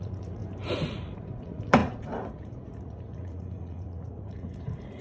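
Spatula stirring thick gravy in a nonstick frying pan: a short scrape about a second in, then a sharp knock of the spatula against the pan about two seconds in and a softer one just after, over a faint low hum.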